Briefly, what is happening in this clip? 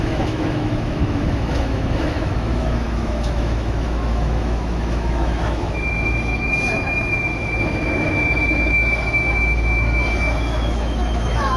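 Keikyu Main Line train running and rumbling steadily, heard from inside the carriage as it comes into Kitashinagawa station.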